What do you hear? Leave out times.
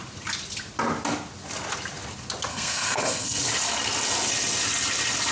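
Clothes being washed by hand in plastic basins: faint splashing and rubbing of wet cloth, with a few sharp knocks of basins or bottles.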